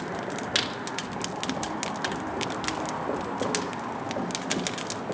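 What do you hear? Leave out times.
Open rubbish fire of burning wood and debris crackling, with many sharp pops and snaps over a steady rush of flame.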